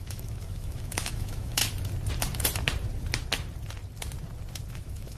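Wood campfire crackling: irregular sharp pops and snaps from the burning sticks over a low steady rumble of the flames.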